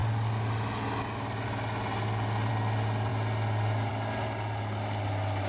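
Turbocharged International Harvester tractor's diesel engine idling steadily with a low drone, hitched to the pulling sled.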